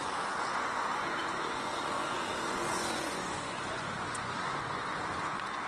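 Steady road traffic noise, heard while riding a bicycle along a busy road.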